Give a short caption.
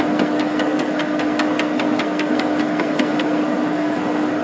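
3.5-inch floppy drive of an Epson SD-800 dual drive under PC-Doctor seek tests on a 720K disk, its spindle motor humming steadily.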